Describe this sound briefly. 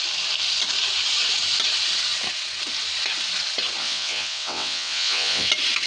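Mawa (khoya) sizzling as it fries in ghee in a pan, with a steady hiss and the occasional click and scrape of a metal spatula stirring through it.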